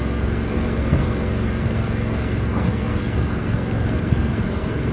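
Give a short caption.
Inside a vintage ex-Stuttgart GT4 tram while it runs: steady motor hum and low running rumble, with a few faint knocks as the wheels cross rail joints and points.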